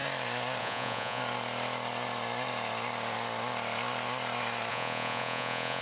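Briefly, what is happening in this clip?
Chainsaw cutting through a bundle of firewood logs held in a sawbuck.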